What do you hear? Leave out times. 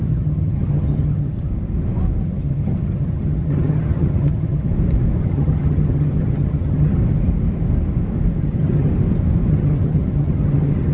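Airbus A320 cabin noise in the climb after takeoff: the steady low rumble of the engines and rushing airflow, heard from inside the cabin.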